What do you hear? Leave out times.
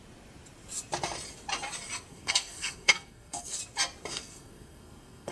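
Metal spoon stirring and scraping through hot baking soda powder in a stainless steel saucepan, in irregular gritty strokes against the pan. The powder is being heated and turned over as it breaks down into washing soda.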